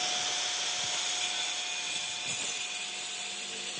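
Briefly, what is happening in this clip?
Handheld electric circular saw running.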